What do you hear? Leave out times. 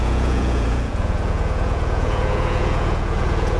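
BMW R 1250 GS flat-twin engine, fitted with a Jekill & Hyde Nomad valved exhaust, running at low revs inside an enclosed shuttle-train carriage as the bike comes to a stop.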